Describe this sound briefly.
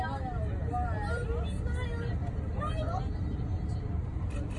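Sydney Metro train running at speed, heard from inside the front carriage as a steady low rumble, with passengers chatting over it.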